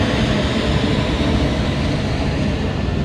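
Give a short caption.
Cat 930M wheel loader's C7.1 diesel engine running as the machine drives and turns.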